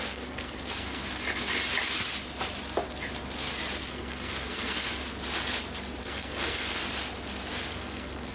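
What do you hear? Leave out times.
A few sharp clicks and knocks of a hard plastic monitor stand base being handled and set down.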